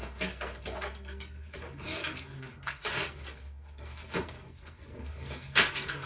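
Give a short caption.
Clicks, knocks and rustling from handling the plastic parts and packing of a new printer.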